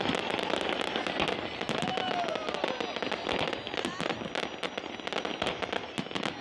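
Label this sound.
fireworks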